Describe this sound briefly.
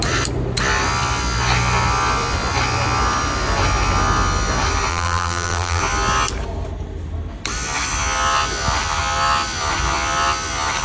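A repaired Ford Focus power-window regulator motor, out of the door and wired to the harness, whining as it spins freely under test. It runs in four spells with short pauses between them and a click at most starts and stops. The long third run is quieter and steadier than the others.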